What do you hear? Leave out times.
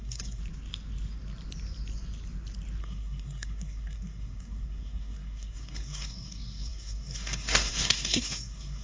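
Lemurs moving over dry leaf litter: scattered light rustles and ticks of leaves.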